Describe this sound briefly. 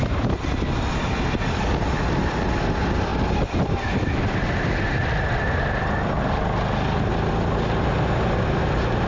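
Onboard sound of a Sodi hire go-kart's engine running at speed around a circuit, its note rising and falling with the throttle through the corners.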